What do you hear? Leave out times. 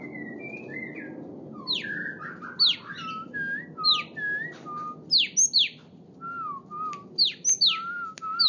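Caged songbirds singing: quick runs of sharp, high chips mixed with short warbling whistles, kept up throughout.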